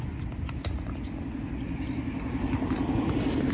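Road traffic on the bridge overhead: a steady rumble that grows louder toward the end, with a few light clicks.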